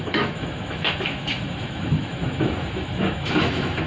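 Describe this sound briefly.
Scattered clinks and knocks of metal pots and kitchen utensils, about a dozen at irregular intervals, over a steady low hiss.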